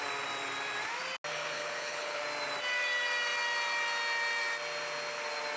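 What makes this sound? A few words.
biscuit joiner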